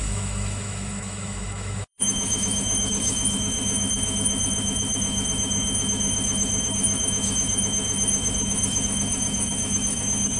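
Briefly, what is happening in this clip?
Indesit washing machine's motor whining steadily over a low rumble as the drum turns with water and suds during the wash.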